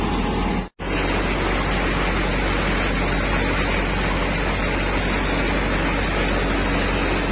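Tractor-driven paddy thresher running steadily at working speed: a loud, even mechanical whir from the threshing drum and sieves over a low engine hum. The sound cuts out for an instant about half a second in.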